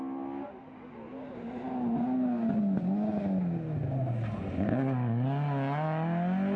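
Rally car engine running hard and loud, its pitch sinking for a couple of seconds and then rising again, with brief breaks for gear changes about four and a half seconds in and near the end.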